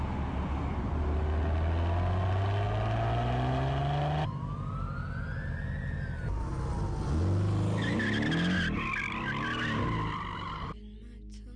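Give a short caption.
Porsche 718 Boxster engine accelerating and revving through several drive-bys, its pitch climbing and dropping with each pass.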